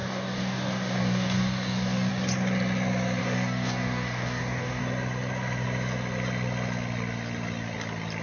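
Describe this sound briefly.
An engine running steadily.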